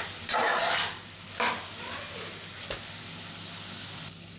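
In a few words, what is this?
stir-frying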